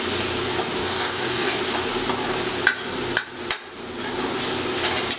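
Spiced chole masala paste sizzling in oil in a metal kadai while a metal spatula stirs it. The spatula strikes the pan sharply three times in quick succession about two and a half seconds in, and once more near the end.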